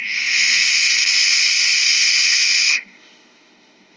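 A long draw on a box-mod vape: a steady, airy hiss of air pulled through the fired atomizer for about three seconds, with a single small pop about a second in, and then it stops abruptly.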